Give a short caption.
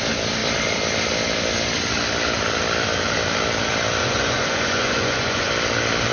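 Chainsaw running steadily at an even pitch.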